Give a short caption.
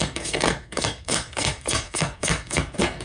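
Tarot deck being shuffled by hand.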